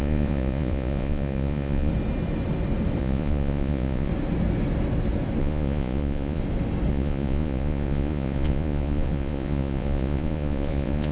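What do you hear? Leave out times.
Airbus A321neo cabin noise on final approach: a steady rush of airflow and its Pratt & Whitney PW1100G geared turbofan engines, with a faint droning tone underneath.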